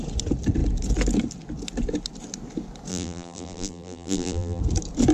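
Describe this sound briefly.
House sparrows pecking and scratching through mixed seed on a platform feeder right at the microphone: an irregular patter of sharp taps and rattling seeds, with low thumps and rustles as the birds hop about.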